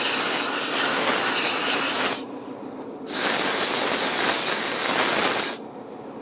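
Compressed-air blow gun blasting air to blow the LNG fill nozzle and the tank's fill receptacle clean of dirt before connecting. It makes two steady hissing blasts: one about three seconds long, then after a second's pause a second of about two and a half seconds.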